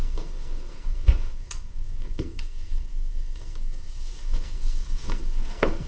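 A few scattered knocks and clicks, about seven over several seconds, over a steady low rumble.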